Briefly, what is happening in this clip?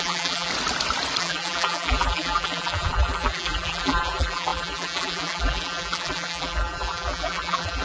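Running water of a mountain stream: a steady rushing noise.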